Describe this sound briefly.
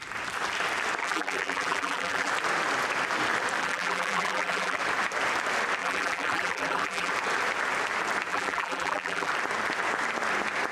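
Audience applauding.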